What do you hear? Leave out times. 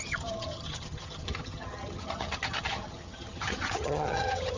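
Domestic geese and goslings calling softly as they feed.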